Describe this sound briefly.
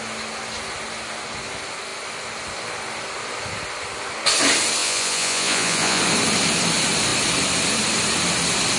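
Vacuum-forming machine's air system cycling.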